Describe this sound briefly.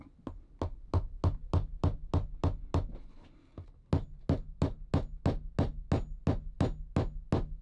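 A shoemaker's hammer tapping a lemonwood shoe peg down through the leather rand and sole into the last.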